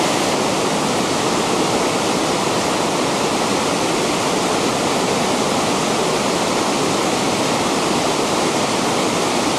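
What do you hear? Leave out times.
Waterfall pouring down a rock face: a steady, loud rush of falling water.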